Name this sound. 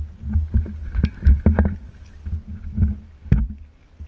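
wind noise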